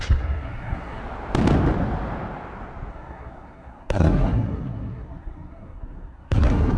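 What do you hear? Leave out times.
Aerial firework shells bursting overhead.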